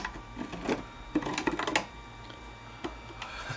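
Handling noise from the damaged wooden cabinet and metal chassis of an old tube radio: a quick run of clicks, knocks and rattles with a brief rustle near the start, then a few scattered clicks near the end.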